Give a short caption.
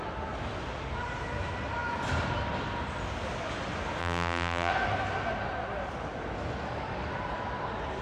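Ice hockey play.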